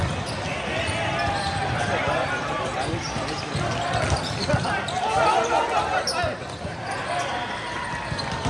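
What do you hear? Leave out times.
Volleyball game in a large, echoing hall. Players shout and call over constant overlapping voices.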